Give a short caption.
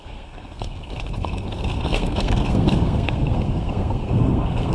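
Wind buffeting the microphone of a mountain bike's onboard camera as it rolls down a dirt trail, mixed with tyre rumble and scattered small rattles and clicks from the bike.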